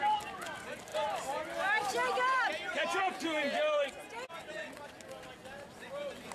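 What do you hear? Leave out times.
Spectators shouting and cheering at passing runners, many voices overlapping.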